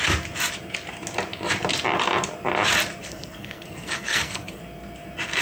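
A plastic colander full of diced apples being gripped and moved: scattered light plastic knocks and rustles, with the apple pieces shifting inside, busiest in the first three seconds.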